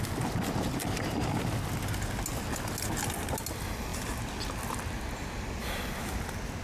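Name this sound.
bicycle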